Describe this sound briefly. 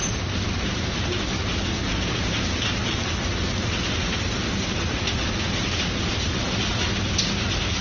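Steady rushing noise on the open deck of a ferry: wind on the microphone over the low hum of the ship's engines.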